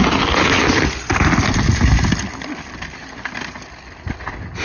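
Mountain bike ridden over rough, stony ground: tyre noise with scattered knocks and rattles, growing quieter about halfway through.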